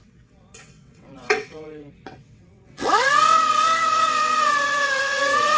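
Hose-fed pneumatic grinder with a round pad: a brief blip about one and a half seconds in, then about three seconds in it spins up fast to a loud, steady high whine whose pitch wavers slightly as it is pressed against the exhaust flange.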